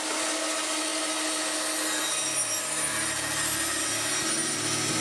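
Record Power BS250 bandsaw running steadily, its blade ripping a thin strip off a wooden board fed against the fence.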